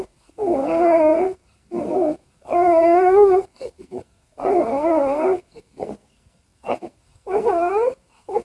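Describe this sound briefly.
Infant fussing with a pacifier in its mouth.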